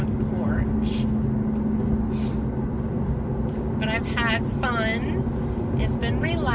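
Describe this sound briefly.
Steady road and engine drone inside a moving car's cabin, with a low hum that holds one pitch throughout. A person's voice comes and goes over it several times without clear words.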